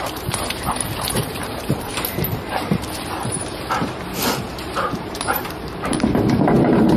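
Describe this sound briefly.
Two dogs and a person walking on wet pavement: light scattered clicks of claws and footsteps.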